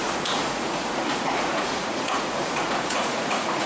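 Marker pen writing on a whiteboard: a string of short, faint ticks and taps as the strokes are made, with one sharper click at the very start.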